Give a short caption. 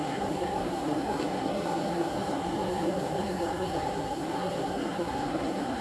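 A 750 W electric bike's motor whining steadily while riding, over a steady rush of wind and tyre noise.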